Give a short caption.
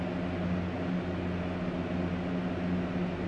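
Fan running on a strong setting: a loud, steady rush of air over a low, even motor hum.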